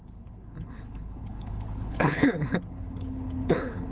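Low road and engine rumble inside a moving car's cabin, growing slowly louder. A short burst of a man's voice, a throat-clear or chuckle, comes about two seconds in, and a briefer one comes near the end.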